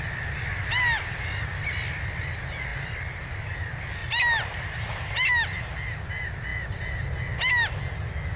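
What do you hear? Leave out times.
Common gulls calling in their colony.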